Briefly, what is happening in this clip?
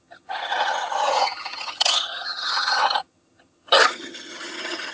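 A wooden safety match head rubbed slowly along the striker strip of a cardboard matchbox in two long scratching passes.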